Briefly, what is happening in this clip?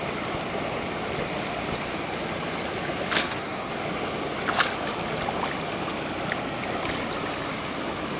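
Shallow rocky river running steadily over gravel and stones, with water spilling down a small cascade of boulders. A few brief sharp clicks stand out over the steady rush.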